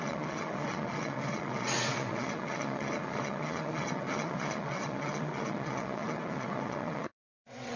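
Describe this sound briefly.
Metal lathe running with a steady hum while facing off a steel wheel hub.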